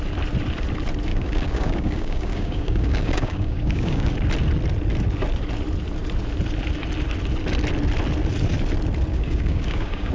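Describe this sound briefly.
Wind buffeting an action camera's microphone while a mountain bike rolls over a rough dirt trail, making a loud, steady rumble with the rattle of the bike and occasional sharp knocks as it hits bumps.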